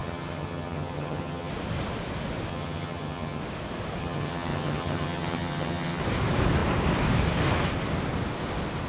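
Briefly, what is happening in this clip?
Ocean waves washing against a rocky shoreline, a steady hiss of surf that swells and eases.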